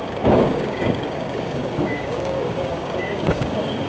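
An SUV's door knocking shut near the end, with faint short high beeps about once a second and a louder burst of sound about half a second in, over a bustling outdoor background.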